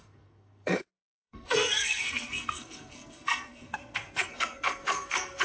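A short knock about a second in. Then a person laughing hard, in quick regular bursts of about five a second from about three and a half seconds in.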